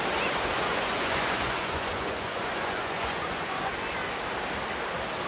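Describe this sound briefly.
Sea surf breaking and washing up the beach, a steady rush of noise, with faint voices of a crowd of bathers.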